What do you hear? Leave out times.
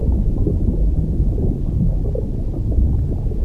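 Muffled, steady low rumble with irregular bubbling, as heard underwater around a scuba diver: exhaled air bubbles and water noise picked up through an underwater camera housing.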